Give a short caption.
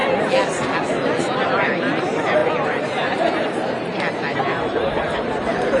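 Crowd chatter: many people talking at once in overlapping conversations, a steady murmur of voices with no single speaker standing out.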